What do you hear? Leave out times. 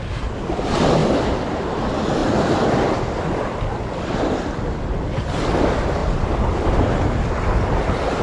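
Small waves washing onto a pebble beach, with wind buffeting the microphone in a steady low rumble.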